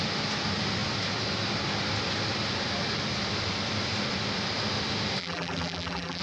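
Steady running noise of the machinery in a vapour absorption chiller plant: a low hum under an even rushing noise, unchanging throughout.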